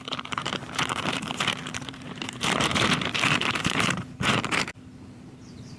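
Plastic bag of soft-plastic stickbaits crinkling as hands open it and pull a bait out, loudest in a couple of rough rustles near the middle, stopping about four and a half seconds in. Faint bird chirps follow.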